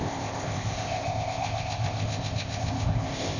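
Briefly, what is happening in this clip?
Grain auger running under load, conveying canola seed from its hopper up into a grain trailer, with a steady engine drone.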